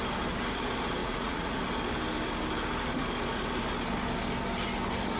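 Steady machine noise: an even hiss with a faint low hum, with a faint click near the end.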